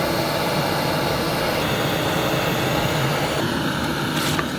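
Handheld butane gas torch burning with a steady roaring hiss, its flame held into the firewood of a rocket stove to light it.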